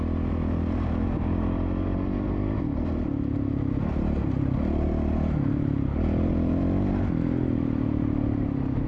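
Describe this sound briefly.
Dirt bike engines on a rocky hardpack trail, the nearest engine's note rising and falling with throttle and gear changes, over a noise of rolling tyres, stones and chassis clatter. The rider ahead is on a Honda CRF450RL with a single-cylinder four-stroke engine.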